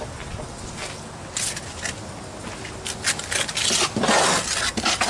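Steel mason's trowel scraping and spreading cement on a cinder block wall: a single scrape about one and a half seconds in, then a run of gritty scrapes in the second half.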